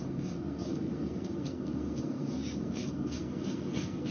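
RazoRock German 37 slant safety razor with a Rapira blade scraping through lather and stubble on the cheek in short strokes, coming faster, about five a second, in the second half. A steady low hum runs underneath.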